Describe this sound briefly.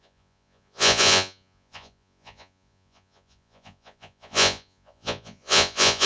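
Electric typewriter being typed on: irregular clacking key strikes.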